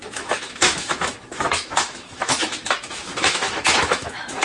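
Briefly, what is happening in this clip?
Tissue paper rustling and crinkling as it is pulled out of a paper gift bag, in quick irregular crackles.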